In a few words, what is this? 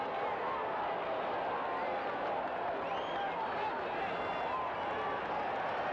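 starting pistol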